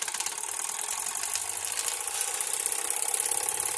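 Wilesco D455 live steam model engine starting and running, its exhaust chuffing in a rapid, even rhythm over a hiss of steam. It grows steadily louder.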